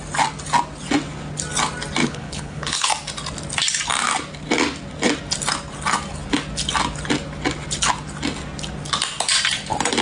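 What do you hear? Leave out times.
Hard ice being bitten and chewed.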